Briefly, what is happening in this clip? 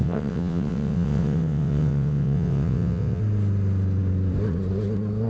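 Loud motorcycle engine pulling under acceleration, its pitch rising.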